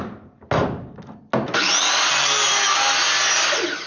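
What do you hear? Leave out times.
A quick run of about a dozen hammer blows on a wooden slab.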